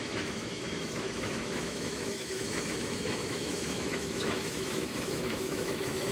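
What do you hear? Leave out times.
Small motorised rail trolley passing on the track, its motor running and its wheels clattering over the rail joints.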